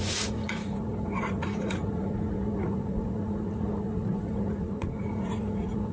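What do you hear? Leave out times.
A steady low hum.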